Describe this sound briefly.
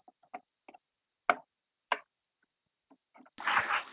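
Small clicks and taps of PVC pipe pieces being handled, over a faint steady insect drone.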